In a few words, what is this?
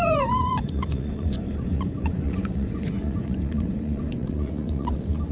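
animal call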